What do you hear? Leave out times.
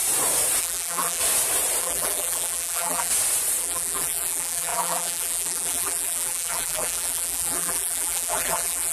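High-pressure washer jet spraying water against a truck trailer's metal side panels: a steady, loud hiss.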